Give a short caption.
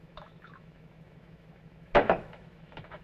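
Glass liquor bottle and small drinking glass clinking as a drink is poured.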